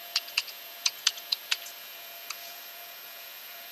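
Computer keyboard keys being typed: about seven quick keystroke clicks in the first two seconds, then one more click about two and a half seconds in.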